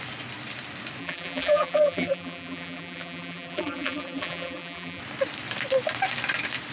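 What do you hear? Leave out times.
Paper and sticky tape being handled at a table: scattered crackles and sharp clicks of paper rustling and tape being worked off the roll.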